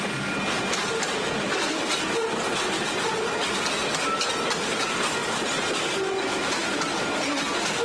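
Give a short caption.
Freight train of boxcars and tank cars rolling past close by: a loud, steady rumble and clatter of steel wheels on the rails.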